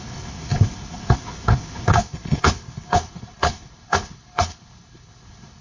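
Hammer blows on a wooden plank, about ten strikes at roughly two a second, the later ones with a short ring, stopping about four and a half seconds in.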